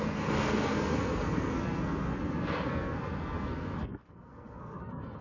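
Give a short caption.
Steady din of traffic and machinery around a construction site.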